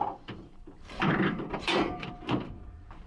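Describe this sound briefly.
Steel oxygen cylinder being handled and set in place on a pickup's bed liner: a string of about six separate knocks and clunks, some with a brief metallic ring.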